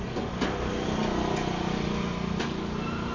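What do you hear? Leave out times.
Outdoor traffic noise.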